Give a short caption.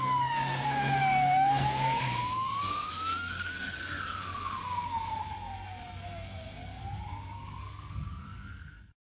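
Ambulance siren wailing, its pitch sliding slowly down and up in long sweeps, over road noise from the passing vehicle.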